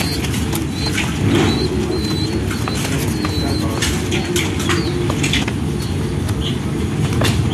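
A young spotted dove flapping its wings quickly against a hand while being hand-fed, a fast feathery patter full of small clicks. This flutter is a dove's begging for food. A steady low hum runs underneath.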